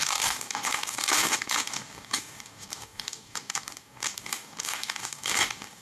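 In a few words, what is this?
foil wrapper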